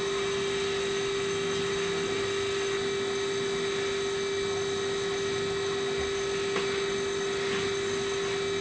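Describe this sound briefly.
A steady hum at one constant pitch over a faint hiss.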